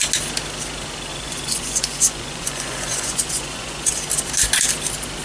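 Small plastic model-kit parts clicking against each other as fingers press a piece onto the scale engine block of a Yamaha VMax model: a couple of clicks at the start, a few faint ticks, then a sharper cluster of clicks near the end. The piece is binding and will not seat fully.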